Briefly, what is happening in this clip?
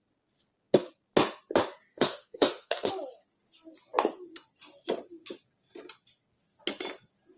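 Motorcycle rear wheel, axle and swing arm being handled and fitted together.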